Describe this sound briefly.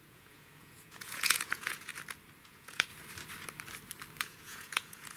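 Crinkling of a glossy plastic cat-treat packet as it is handled.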